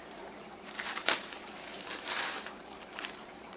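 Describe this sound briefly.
Crinkling and rustling from handling a small notebook as it is unwrapped and opened, in irregular bursts.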